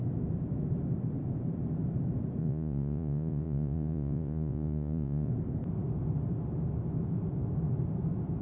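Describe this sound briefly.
Steady low drone inside the cabin of an Airbus A330 MRTT tanker aircraft in cruise flight: engine and airflow noise, unchanging throughout.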